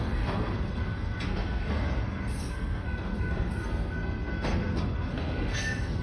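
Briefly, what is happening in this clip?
Freight train of loaded trash-container flatcars rolling past: a steady rumble of the cars.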